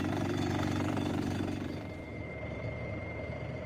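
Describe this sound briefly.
Truck-mounted borewell rig drilling rock with its down-the-hole air hammer: the rig's diesel engine and air compressor running hard while compressed air blasts dust and rock cuttings out of the bore.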